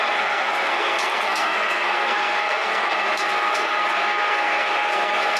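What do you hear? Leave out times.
Metal shaper running steadily, its ram stroking the cutting tool across a metal roller.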